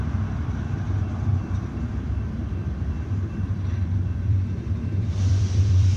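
Double-stack intermodal freight train rolling past: a steady low rumble of wheels on rail, with a brighter hiss coming up about four and a half seconds in.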